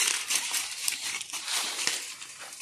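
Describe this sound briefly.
Leaves rustling and crackling irregularly: bunched yanang vine leaves being pulled and handled, and steps through dry leaf litter.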